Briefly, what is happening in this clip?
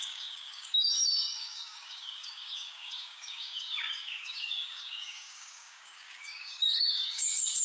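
Songbirds singing: phrases of fast trills and chirps, one after another with short lulls between.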